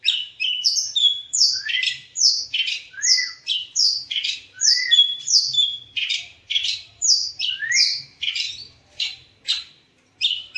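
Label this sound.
shrike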